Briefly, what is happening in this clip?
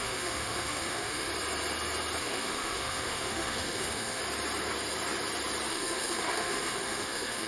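Pressure washer running steadily, its wand's jet spraying water onto the base of a storage tank and the ground beneath it.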